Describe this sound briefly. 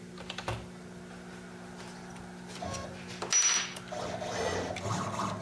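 Steady hum from the idle CNC lathe with a few light clicks.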